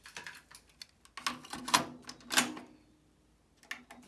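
Plastic clicks and clunks from a JVC TD-W317 dual cassette deck as its deck A cassette door is handled and shut, the loudest clunks about two and two and a half seconds in, followed by a single click of a front-panel button being pressed near the end.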